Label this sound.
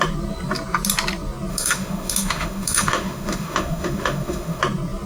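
computer mouse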